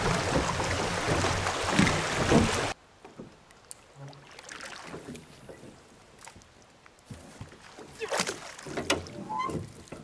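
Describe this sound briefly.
Oars rowing an aluminium boat.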